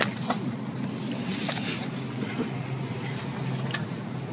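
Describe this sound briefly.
Steady low hum of an airliner cabin during boarding, with scattered clicks and knocks.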